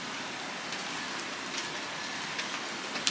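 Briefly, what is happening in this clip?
Steady rain falling on the surrounding forest foliage.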